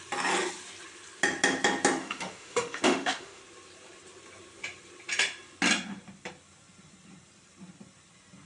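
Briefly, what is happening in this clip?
A metal spoon stirring and scraping onions and spices frying in an aluminium pressure cooker, with clinks of metal on metal.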